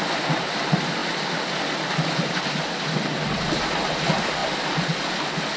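Small waterfall splashing and rushing steadily down into a narrow rock gorge.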